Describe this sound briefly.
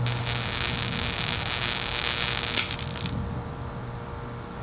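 Hamilton Beach blender motor burning out: a steady hum with crackling, several sharp pops and stretches of hissing from the sparking, failing motor.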